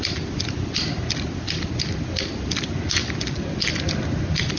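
Plastic action-figure squeeze mechanism clicking as the legs of a Kenner Super Powers Wonder Woman figure are squeezed over and over, swinging her arm in the deflector-bracelet move: a string of sharp small clicks, about two to three a second.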